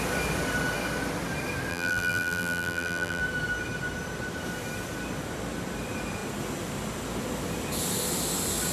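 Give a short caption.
SEPTA Silverliner IV electric multiple-unit train pulling into a station, its wheels squealing with high tones as it brakes.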